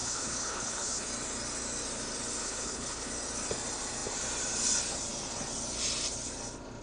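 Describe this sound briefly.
Compressed air hissing from a rag-wrapped air hose nozzle pressed against a Cuisinart coffee maker's water tube, blowing to clear a suspected clog.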